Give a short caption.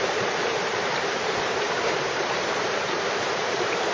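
Shallow river rushing over rocks and boulders in rapids: a steady, even roar of moving water.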